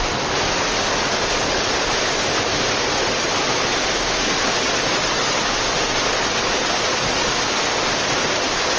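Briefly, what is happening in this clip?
A waterfall running full, its water pouring and splashing in a steady rush.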